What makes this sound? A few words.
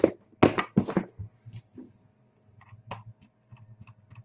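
cardboard box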